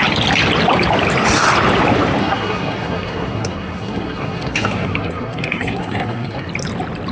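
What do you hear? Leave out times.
Small waves lapping and trickling among the rocks at the water's edge.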